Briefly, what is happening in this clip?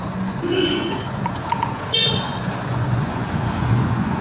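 Street traffic.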